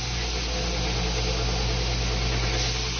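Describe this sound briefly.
Electric belt grinder running with a steel bar pressed against its abrasive belt, throwing sparks: a steady rushing grind over a low, even motor hum.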